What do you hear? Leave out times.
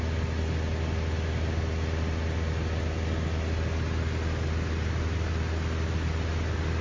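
Cessna 172's piston engine and propeller running steadily in flight, heard inside the cabin as a continuous deep drone with a low hum and a few steady overtones.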